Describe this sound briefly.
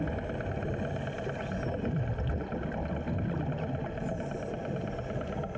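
Underwater sound of a motor running steadily at the surface, heard through the water, under repeated low rumbling gushes of air bubbles from divers breathing off compressor hoses.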